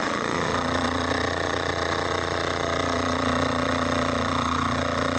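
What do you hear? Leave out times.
Jensen 25G model steam engine running steadily at speed, a fast, even mechanical chatter, as it belt-drives its small generator.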